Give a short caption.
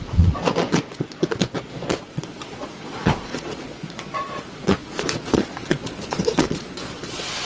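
A cardboard parcel in a clear plastic sleeve being handled and opened with a knife.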